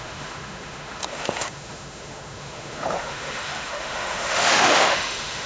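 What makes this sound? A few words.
waves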